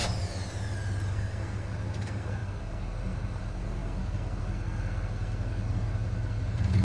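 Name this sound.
car engine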